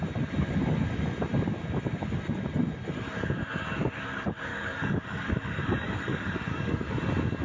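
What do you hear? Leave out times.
CNC turret lathe turning a steel NPT thread plug under flood coolant: a steady rush of coolant spray over the running machine and cut.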